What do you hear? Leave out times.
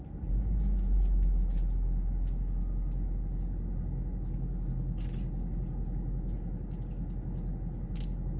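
Eating sounds: a plastic fork scraping and picking at chili cheese fries in a cardboard takeout box, with chewing and scattered small clicks.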